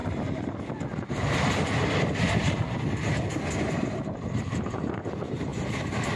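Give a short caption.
Steady running noise of a passenger train moving at speed, with wheels on the rails and the rush of air, heard at the coach's open doorway.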